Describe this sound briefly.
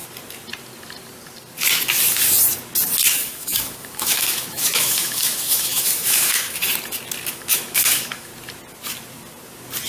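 A sheet of origami paper being folded and creased by hand. There are bursts of rustling and sharp swipes as the fingers press the folds flat, with short quieter gaps between them.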